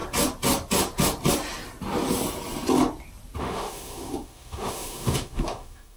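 Hairbrush strokes through long, thick hair: a quick run of short rasping strokes, about four a second, then slower, fainter strokes with one louder one about three seconds in.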